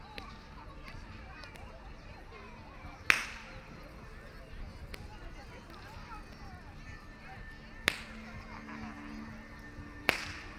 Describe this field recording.
on the grass, A group of people is the voice of a rope thrown to fight, There are people singing nearby, Binaural recording, Zoom H6+ Soundman OKM II